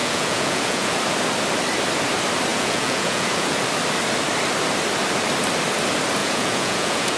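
Steady rush of running stream water, an even, unbroken hiss.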